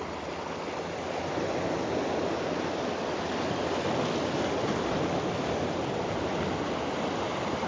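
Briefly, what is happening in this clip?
Seawater surging and rushing through channels in shoreline rocks.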